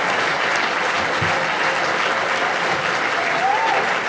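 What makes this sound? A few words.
audience applause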